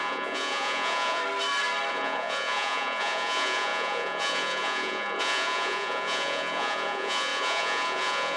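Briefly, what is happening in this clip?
Full peal of four swinging bronze church bells tuned e′, gis′, h′ and cis′, cast in 1949 by the A. Junker foundry of Brilon, heard close up inside the bell chamber: clapper strikes overlap continuously in a loud, dense wash of ringing tones.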